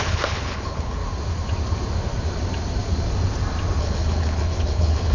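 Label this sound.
sleeping bag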